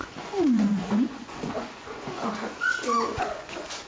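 Three-week-old puppies whimpering: a few drawn-out cries, the longest about a second in, dipping in pitch and rising again, and a higher, shorter cry near the end.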